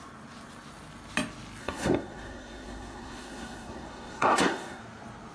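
A metal baking tin knocking against a ceramic serving platter as a block of set polenta is turned out onto it: a sharp knock about a second in, two more about one and a half seconds in, and a louder clatter about four seconds in.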